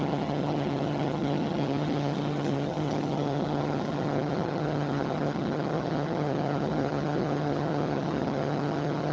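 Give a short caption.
Steady cabin noise inside a Boeing 737 jet airliner on its landing approach: the even rush of the engines and the airflow past the fuselage, with a few faint steady hums in it.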